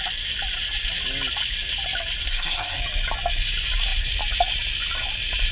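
Underwater ambience from a camera submerged in a fish pond: a steady water hiss over a low rumble, with faint short chirp-like sounds scattered through it.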